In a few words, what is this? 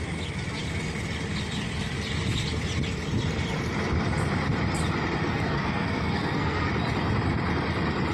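boat engine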